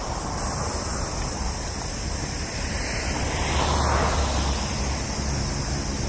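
Road traffic noise: a vehicle passes by, swelling and fading about three to four seconds in.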